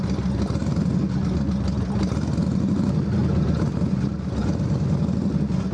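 Yamaha cruiser's air-cooled V-twin idling steadily, warming up before its oil is drained.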